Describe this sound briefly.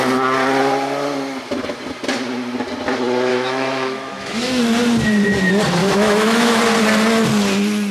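A succession of rally cars driven hard through tight tarmac hairpins, engines revving up and dropping back with each gear change and lift.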